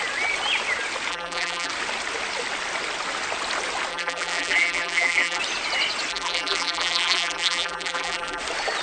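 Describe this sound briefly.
A shallow stream rushing and burbling over rocks.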